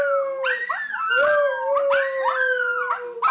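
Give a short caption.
Dog howling.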